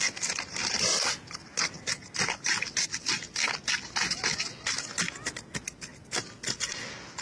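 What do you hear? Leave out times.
Knife blade stabbing and chipping at clear lake ice.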